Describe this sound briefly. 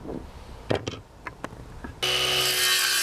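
A few knocks of wood being handled.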